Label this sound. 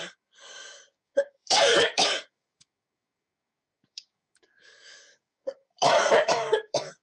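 cough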